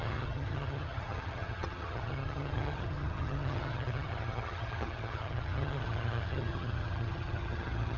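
Kubota L4701 tractor's four-cylinder diesel engine running steadily while it moves snow with its front loader. Its engine note shifts about five and a half seconds in.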